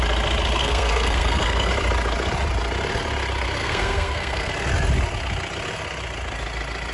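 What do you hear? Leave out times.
Mahindra Scorpio S2's diesel engine idling with a steady low rumble.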